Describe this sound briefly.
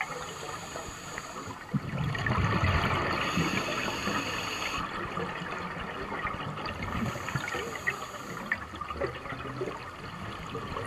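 Underwater sound of a scuba diver breathing through a regulator.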